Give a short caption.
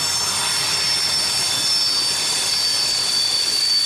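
BNSF freight train passing on a curve.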